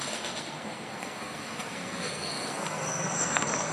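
Steady road traffic noise, with a few faint high whistling tones in the second half.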